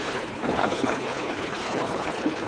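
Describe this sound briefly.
Wind buffeting the microphone over water lapping and splashing against a slow-moving small boat, with irregular louder gusts.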